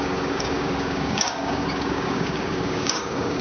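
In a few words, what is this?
transplanter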